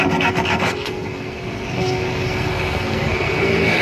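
Hand file rasping across the point of a steel fish hook in quick strokes, about five a second, stopping about half a second in. A ringing tone swells near the end.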